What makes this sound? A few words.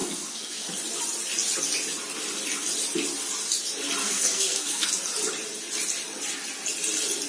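water tap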